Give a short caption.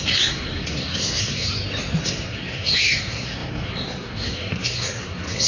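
Parrots chirping and squawking: short, sharp, high calls at irregular intervals.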